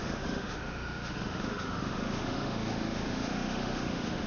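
Motorcycle engine running steadily as the bike rides off, heard from the rider's seat.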